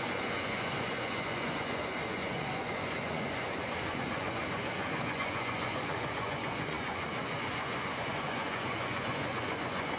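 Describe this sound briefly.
Container flat wagons of a long freight train rolling past: a steady, loud rumble and rattle of steel wheels on rail, with a thin high whine running through it.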